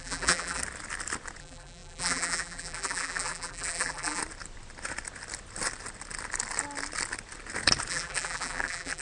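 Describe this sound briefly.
Continuous crinkling and rustling as hands handle squishy toys right against the phone's microphone.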